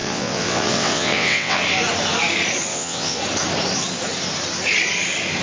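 Several 1/12-scale electric radio-controlled racing cars' motors whining, the pitch sweeping up and down over and over as they accelerate and brake, over a steady hiss.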